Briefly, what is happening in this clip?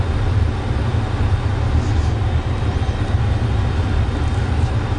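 Steady low rumbling noise with no distinct events, like a running fan or air handler.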